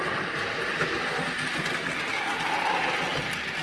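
Model railway goods train running along the track: a steady rolling and whirring of the wagons' wheels and the locomotive's motor as it comes past.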